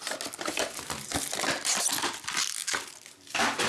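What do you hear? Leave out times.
Plastic wrap being torn and crinkled off a sealed Panini Spectra trading-card box, with cardboard rustling as the inner box is opened and the cards slid out.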